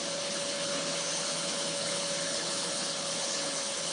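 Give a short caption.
Vacuum cleaner running steadily, sucking the air out of a vacuum storage bag packed with a duvet. The bag shrinks flat, and the motor's hum creeps slightly higher in pitch.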